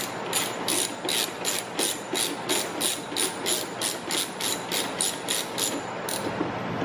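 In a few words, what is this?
ratchet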